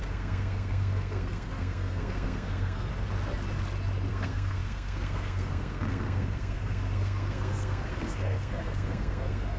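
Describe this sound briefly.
Boat motor running steadily, a constant low hum, with wind buffeting the microphone and water washing along the hull.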